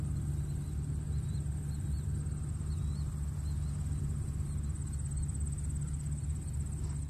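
Tractor engine running steadily, a deep even hum, with a thin high steady trill above it. It all fades out near the end.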